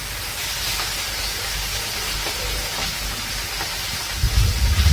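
Masala-coated fish frying in hot oil in a pan, a steady sizzle with faint ticks and pops. A short low thud comes near the end.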